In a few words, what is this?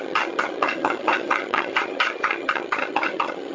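hammer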